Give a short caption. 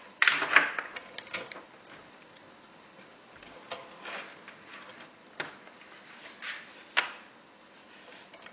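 Paracord being handled and threaded on a metal jig fitted with plastic side-release buckles.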